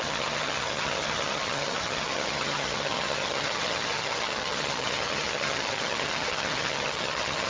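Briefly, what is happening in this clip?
Small waterfall falling over rock in two streams, a steady rushing of water.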